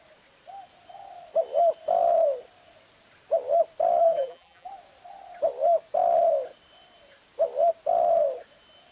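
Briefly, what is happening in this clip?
A bird cooing over and over.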